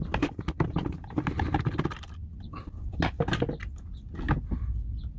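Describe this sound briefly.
Scattered light clicks and taps of a screwdriver and fingers on the plastic case and circuit boards of an opened DAB radio as a screw is undone.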